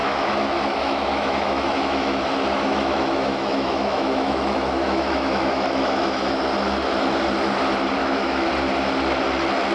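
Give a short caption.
Saab 340 twin turboprop taxiing, its two General Electric CT7 engines and propellers running steadily at taxi power: a constant propeller drone of several steady tones over engine noise.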